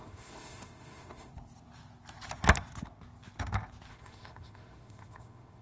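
Cardboard box being handled and picked at by fingers, with two sharp knocks, the louder about two and a half seconds in and a second about a second later, and faint scratches and ticks.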